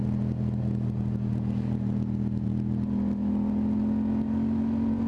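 Motorcycle engine running steadily at cruising speed, its pitch creeping up slightly in the second half as it picks up a little speed.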